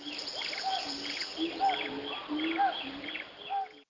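Birds calling in a natural soundscape: repeated short arching whistled notes, about two a second, over a light background hiss.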